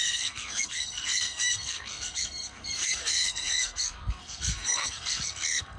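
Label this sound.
parrot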